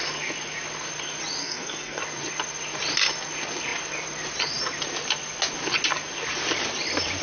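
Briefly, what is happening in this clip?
Silverback eastern lowland gorilla tearing apart and chewing a banana plant's stem for the pith inside.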